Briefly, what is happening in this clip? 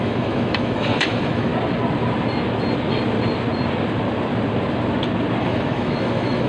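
Steady restaurant background noise, an even rushing din, with a few sharp clinks of a metal spoon against a bowl.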